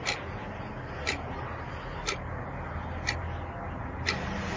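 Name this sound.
clock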